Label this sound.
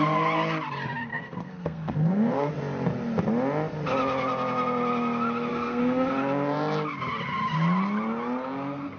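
car engine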